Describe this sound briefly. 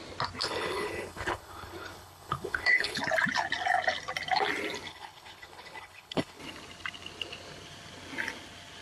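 A glass bottle's twist-off cap is cracked open with a few sharp clicks and a short hiss.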